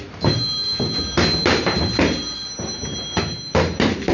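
Boxing gloves landing punches on leather focus mitts: about seven sharp smacks in an uneven string, the hardest near the end. A steady high ringing tone sounds behind the first couple of seconds.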